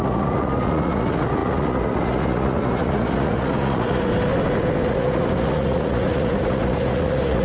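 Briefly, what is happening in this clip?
Motorcycle engine running at cruising speed under heavy wind rush on the microphone.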